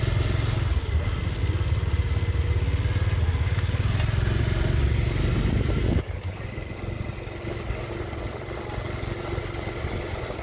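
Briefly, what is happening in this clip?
A car engine running with road noise.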